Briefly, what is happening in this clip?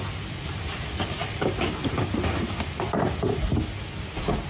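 Cardboard boxes being handled and set down on a wooden floor: an irregular string of light knocks and taps.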